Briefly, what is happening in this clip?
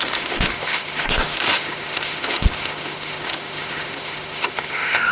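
Socket wrench on a long extension working the ignition coil mounting bolts of a Shindaiwa EGW151MS engine welder.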